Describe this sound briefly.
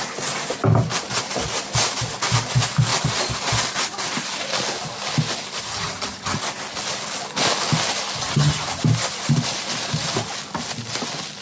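Thin plastic bag crinkling and rustling as it is handled and wrapped over the top of a lamp base, with small handling knocks.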